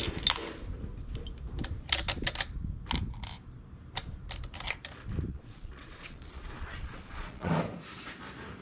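Scoped rifle being handled at the bench: a run of light metallic clicks and knocks, thickest a couple of seconds in, over a steady low rumble.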